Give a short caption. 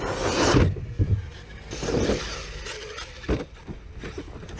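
Arrma Notorious 6S brushless RC stunt truck driven hard over rough dirt: the motor whine rises and falls under the throttle, with tyre scrabble and sharp knocks as it lands and tumbles.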